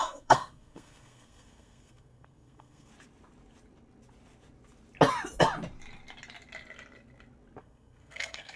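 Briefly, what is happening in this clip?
A spoon clinks against the dish.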